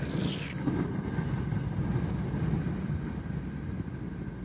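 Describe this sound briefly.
Freight train of open gondola wagons rolling past close by, wheels rumbling and clattering on the rails.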